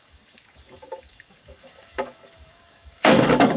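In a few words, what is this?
bamboo tubes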